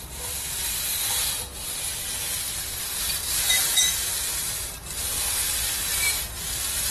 Soundscapes > Urban
Pieces of metal wrapped in plastic brushed against a concrete floor. Recorded with a Zoom h1n.